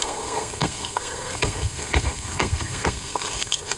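Steel blade of a Cold Steel Special Forces shovel chopping into soil and roots: about half a dozen sharp strikes, roughly two a second, stopping about three seconds in.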